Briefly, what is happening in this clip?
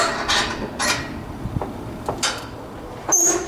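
Metal knocks and clanks from a utility trailer's mesh tailgate being unlatched and let down.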